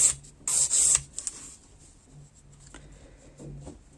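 Hand nail file rasping across a long artificial stiletto nail in two short strokes within the first second or so.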